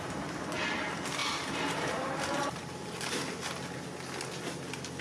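Hands mixing marinated fish pieces in a large metal pot while cornflour is shaken from a plastic packet: irregular rustling and squishing.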